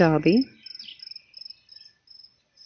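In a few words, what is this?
cricket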